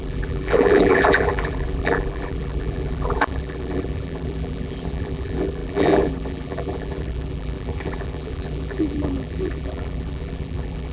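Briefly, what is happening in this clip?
Scattered splashes and knocks as a hooked Chinook salmon is brought alongside a small boat and scooped into a landing net, over a steady low hum.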